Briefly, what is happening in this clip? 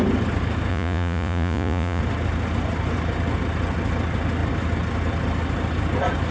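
A heavy engine idling with a steady low drone, and about eight sharp knocks and clanks scattered through it from work on the trailer beneath the locomotive.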